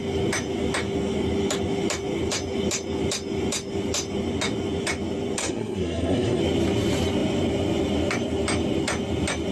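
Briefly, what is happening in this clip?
Hand hammer striking red-hot wrought iron on an anvil.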